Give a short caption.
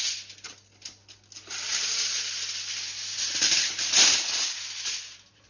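Aluminium kitchen foil crinkling as a sheet is handled and spread flat, in two long rustling stretches with a quieter gap between them.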